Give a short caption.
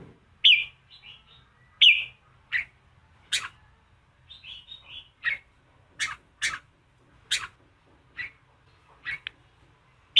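Red-whiskered bulbul calling in its harsh 'giọng kình' fighting voice, used to provoke and fire up male bulbuls.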